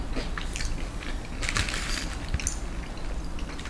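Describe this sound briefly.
Close-miked chewing of cheesy loaded tater tots: irregular wet mouth sounds and small smacks.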